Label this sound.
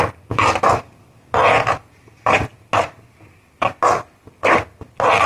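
spatula scraping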